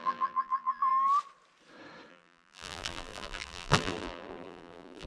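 Hunting dog's beeper collar sounding its point alarm: a quick run of about six beeps and a longer swooping tone, which signals the dog is on point. About three seconds in, rustling and crackling through leaves and brush, then a single loud shotgun shot about four seconds in.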